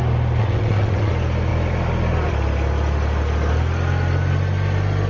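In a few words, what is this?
tractor engine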